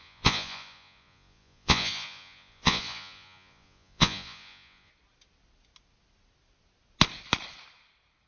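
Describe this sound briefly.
Carbine fired in single shots.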